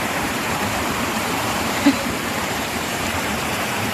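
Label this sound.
stream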